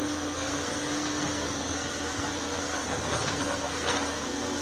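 Caterpillar C7.1 diesel engine of a CAT 320D excavator running steadily while the arm is worked, a low rumble with a steady hum that fades after about a second and a half.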